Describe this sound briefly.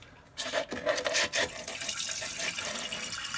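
Liquid cleaner poured from a plastic tub down into a toilet tank's flush-valve opening.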